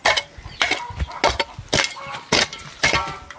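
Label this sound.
hoe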